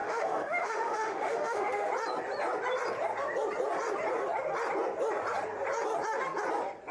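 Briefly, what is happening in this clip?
Many shelter dogs in their kennel pens barking and yelping at once, a loud, continuous din of overlapping calls.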